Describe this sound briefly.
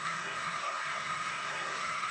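Proxxon PD 250/e mini lathe running while a boring bar cuts a pocket in a 42CrMo4 steel disc: a steady motor whine with cutting noise. There are a few brief dropouts, and the tone changes abruptly several times.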